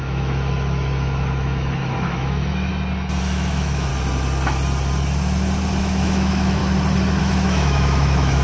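Diesel engines of a Tata Hitachi excavator and a JCB backhoe loader running while working a cement, sand and chips mix, engine speed rising about two and a half seconds in and dropping back about seven and a half seconds in.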